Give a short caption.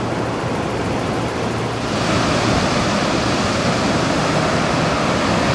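Ocean surf breaking and washing up the shore.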